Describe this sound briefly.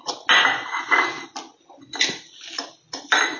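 Metal wire whisk stirring custard in a glass bowl, clinking against the glass about half a dozen times, each clink ringing briefly.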